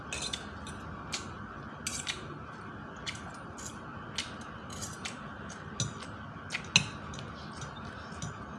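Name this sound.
cutlery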